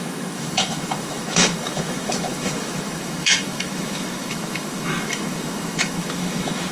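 A few sharp plastic clicks as a screwdriver works a screw that won't line up into the plastic cover of a caravan hook-up plug. The loudest click comes about a second in.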